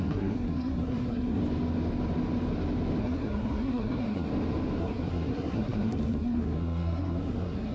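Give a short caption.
Steady drone of a coach bus's engine and road noise heard from inside the cabin.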